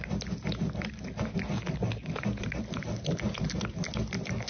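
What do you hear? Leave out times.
Mini piglets snuffling and chewing as they nibble marshmallows from a hand: a steady, irregular run of small wet clicks and smacks, with straw rustling.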